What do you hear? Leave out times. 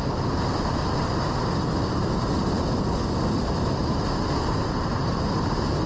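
Steady road noise of a car driving at speed, mostly low tyre rumble with some wind, heard from inside the car.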